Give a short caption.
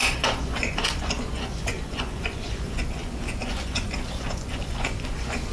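Close-miked chewing of a mouthful of rice and beef: soft wet smacking and mouth clicks, scattered and irregular, with a few sharper clicks.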